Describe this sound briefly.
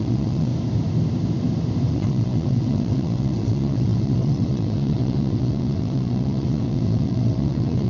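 Boeing 777-300ER cabin noise on approach, heard from a window seat over the wing: a steady low rumble of its GE90 engines and rushing air that stays even throughout.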